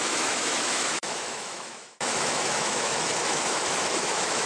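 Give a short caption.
Shallow stream running over rocks: a steady rush of water.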